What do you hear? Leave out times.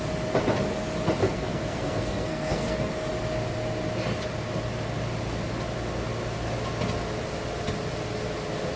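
Electric train running along the line, heard from inside the car.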